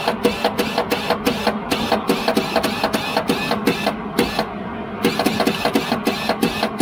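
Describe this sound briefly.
MIG welder's wire-feed motor running, a steady hum.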